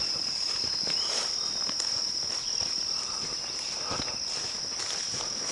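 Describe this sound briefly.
A continuous, steady high-pitched insect chorus, with irregular footsteps swishing through tall grass.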